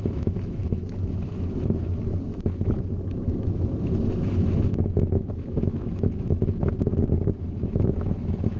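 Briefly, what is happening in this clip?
Wind buffeting the microphone and mountain bike tyres rumbling over a gravel road, with frequent sharp clicks and knocks from the bumps.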